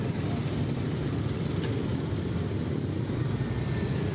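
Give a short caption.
Road traffic in slow, congested stop-and-go traffic: motorcycle and car engines running close by, a steady low rumble.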